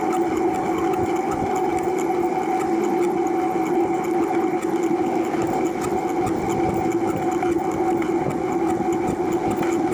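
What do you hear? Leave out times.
Recumbent trike rolling along asphalt: a steady mechanical whir from its chain drivetrain and tyres.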